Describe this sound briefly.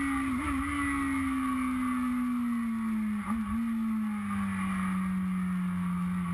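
Yamaha YZF-R6's inline-four engine running hard on track.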